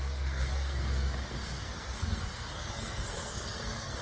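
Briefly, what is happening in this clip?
Garden ambience: a low wind rumble on the microphone.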